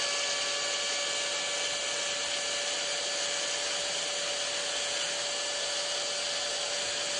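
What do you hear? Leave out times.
A high-speed power grinder running steadily with a high whine while grinding the groove in an arrow's screw-in field point.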